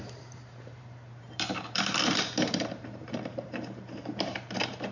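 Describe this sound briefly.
Clinks, scrapes and rubbing as a thin, hand-bent aluminium bracket plate is handled and pressed against a motorcycle's rear frame and tail light for a test fit.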